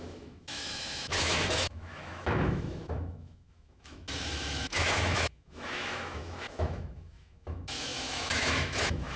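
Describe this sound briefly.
A series of short, irregular knocks and scrapes as a wooden drawer box and its panels are handled and set down on a workbench, several coming in quick pairs.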